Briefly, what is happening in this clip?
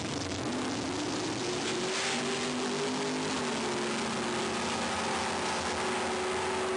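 Drag-race car engines running loudly at the starting line.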